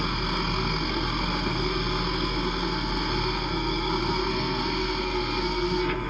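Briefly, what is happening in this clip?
Hobby CNC lathe turning aluminium at 2500 RPM with a Walter carbide insert.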